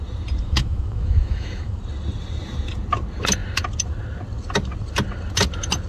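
Car keys jangling and clicking at the ignition as the key is worked in a newly fitted ignition barrel, in about ten sharp irregular clicks, with no engine cranking or starting.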